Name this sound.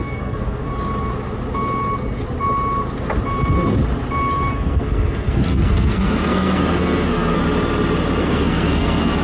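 telehandler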